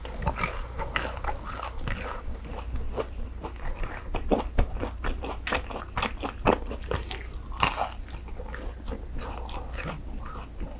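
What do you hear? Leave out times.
A person biting into and chewing crisp churros, with a continuous, irregular run of crunches.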